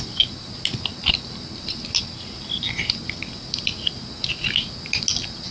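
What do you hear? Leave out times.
Scalloped silicone mould being flexed and peeled away from a cured epoxy resin coaster.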